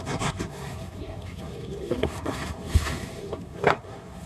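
Wood being sawn by hand in quick back-and-forth strokes that stop about half a second in. Scattered knocks and scrapes of the wood follow, the loudest near the end.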